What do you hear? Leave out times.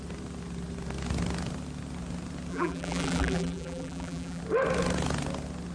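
A dog barking over and over in quick runs of short barks.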